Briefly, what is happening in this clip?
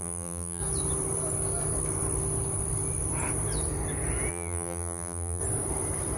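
Steady high-pitched drone of insects.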